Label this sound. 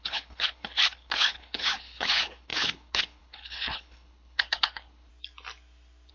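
paper lid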